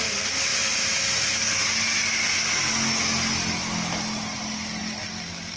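Electric angle grinder running steadily with a high whine, then winding down after being switched off, fading gradually over the last three seconds.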